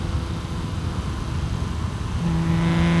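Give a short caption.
BMW M3 E36 straight-six engine through a Supersprint street exhaust with the catalytic converter removed, heard from inside the cabin.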